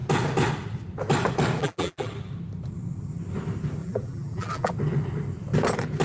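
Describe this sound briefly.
Tools and small parts being handled during work on a refrigerator's sealed system.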